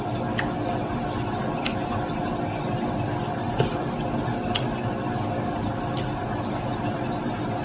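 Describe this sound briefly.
Fish-tank filter running with a steady hum and trickling water, with scattered sharp clicks from picking apart crab and eating.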